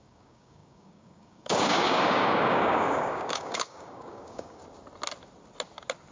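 A single rifle shot from an Argentine 1891 Mauser (7.65×53mm Argentine), sharp, with a long tail fading over about two seconds. It is followed by several short metallic clicks as the bolt is worked.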